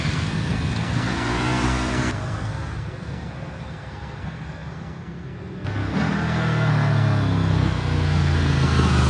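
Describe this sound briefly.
Motor vehicles on a road, engines running with pitch rising and falling as they accelerate and pass.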